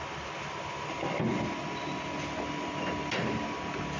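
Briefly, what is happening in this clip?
Steady hum with a faint whine from the Toyota Innova Zenix hybrid standing in electric mode with its petrol engine off.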